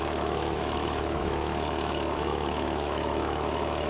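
Gas backpack leaf blower running steadily at constant throttle: an even engine drone with the rush of air from the blower tube.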